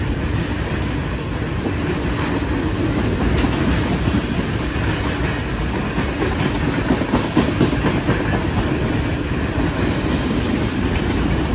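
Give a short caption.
Freight train tank cars rolling past, their steel wheels rumbling and clicking over the rail joints in an unbroken stream, swelling a little now and then as the cars go by.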